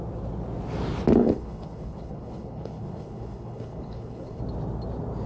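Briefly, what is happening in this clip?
Scattered clinks, knocks and ratchet clicks of hand tools on metal as the timing gear cover installer tool is unbolted from a Volvo D13 diesel engine, over a faint steady hum.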